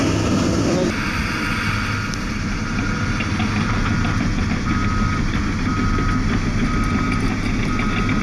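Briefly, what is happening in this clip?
CAT 963D track loader's diesel engine running as the machine moves and works.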